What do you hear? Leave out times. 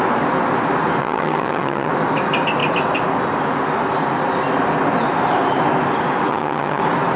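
Small birds chirping over a steady background hiss.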